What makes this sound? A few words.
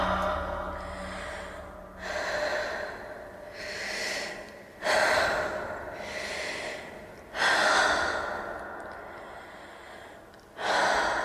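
breathing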